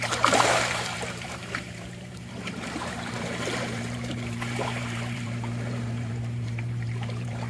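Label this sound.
waves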